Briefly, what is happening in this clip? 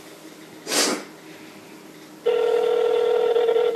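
Telephone ringback tone of an outgoing call ringing at the other end.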